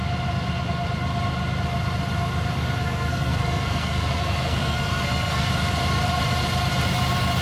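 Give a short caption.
Approaching CSX freight train's diesel locomotives, a low engine rumble with a steady, high siren-like whine over it, growing steadily louder. The whine is the sound of a blown turbocharger on one of the CW44AC units, which sounds awful.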